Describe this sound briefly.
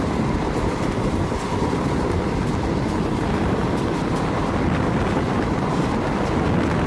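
Indian Railways passenger train running at speed, heard from the moving coach: a steady, loud rush and rumble of wheels on the track, with faint clicks now and then.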